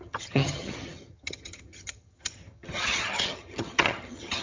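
Wrench on a stainless-steel brake-hose fitting: a few sharp metallic clicks as it is set on and handled, and a stretch of scraping and rubbing about three seconds in as the fitting is loosened.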